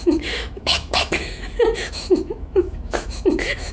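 A woman laughing: a run of short, breathy giggles, each falling in pitch, about two a second.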